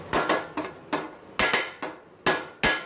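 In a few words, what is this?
spatula and pan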